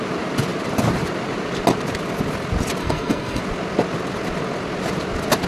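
A cardboard shipping box being opened by hand: packing tape slit with a box cutter, the flaps pulled open and the smaller boxes inside handled, with rustling and scattered knocks and clicks, the sharpest about one and a half seconds in.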